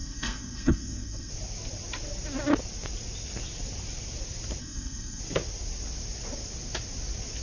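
Steady high-pitched drone of insects. It is broken by a few sharp cracks from watermelon pieces being snapped and handled by hand over a plastic basin; the two loudest come about a half and two and a half seconds in.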